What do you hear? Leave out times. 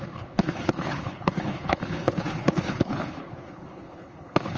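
Senatore Fireworks daytime fireworks display: aerial shells bursting in rapid volleys of sharp bangs and crackles.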